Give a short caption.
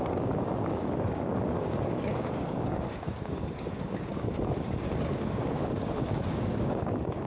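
Hoofbeats of a grey Arabian colt cantering under a rider on a sandy dirt track, mixed with the steady running noise of a car driving alongside.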